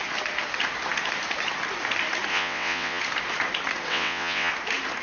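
Audience applauding: many people clapping together, steady and dense throughout.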